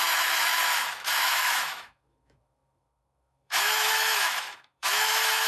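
The small stock electric motor of a cheap RC boat, run out of the water on an ESC, in four short throttle bursts of mechanical noise, each with a steady whine. The first pair is on a 2S LiPo at a lower pitch. The second pair comes after a short pause on a 3S LiPo, at a higher whine: the higher voltage spins the motor faster.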